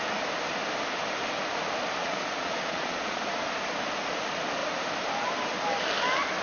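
Rocky Broad River rapids rushing over boulders: a steady, even rush of white water.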